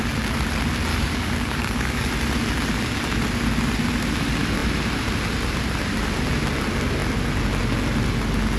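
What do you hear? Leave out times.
Steady rain falling, an even hiss with a low, steady rumble underneath.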